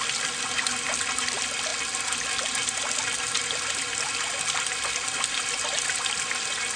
arêches, France - Strange fountain
The strange fountain placed in the center of the ski village called Arêches-Beaufort. It's a quite weird fountain, with an uncommon sounding effect. After one minut hearing the sound, you plunge into the heart of the fountain.